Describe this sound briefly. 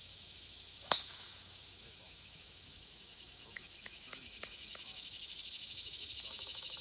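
Golf driver striking a ball off the tee.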